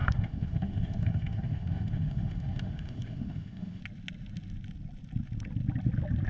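Underwater sound picked up by a GoPro Hero3 Black inside its waterproof housing: a steady low rumble of water, with scattered sharp clicks and a short burst of crackling near the end.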